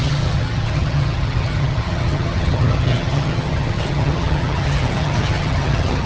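Street traffic: a steady low engine rumble from vehicles on the adjacent road, swelling briefly about a second in.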